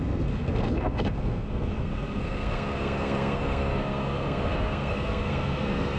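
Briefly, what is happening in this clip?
Street traffic with wind rushing over the microphone.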